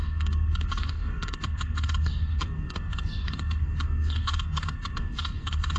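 Nokta Makro Anfibio Multi metal detector chattering from electromagnetic interference: uneven bursts of rapid, clicky beeps over a faint steady tone. The detector is falsing on EMI around the house while its gain is turned down.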